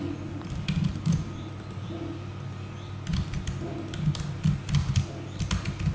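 Computer keyboard keystrokes and clicks, irregular and close to the microphone, over a steady low hum.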